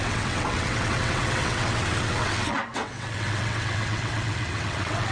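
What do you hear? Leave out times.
1999 Cadillac DeVille's Northstar V8 running at low speed as the car is driven slowly forward up onto oil-change ramps, a steady low hum.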